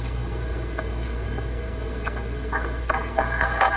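Light clicks of small baitcasting-reel parts, the star drag adjuster among them, being fitted onto the reel by hand. There are a few faint clicks at first and a quicker run of sharper clicks near the end, over a low steady hum.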